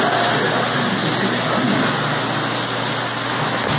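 Steady background noise: an even hiss with a low, constant hum underneath and no distinct events.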